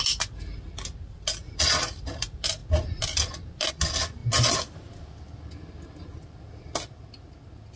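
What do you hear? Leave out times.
Small plastic-and-metal microwave micro switches being handled. Several short runs of clicking and clattering, with single sharp clicks in between.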